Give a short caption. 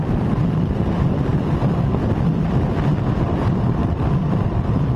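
Steady, loud wind rush over the camera microphone of a road bike descending at around 50 km/h, with a low road rumble underneath.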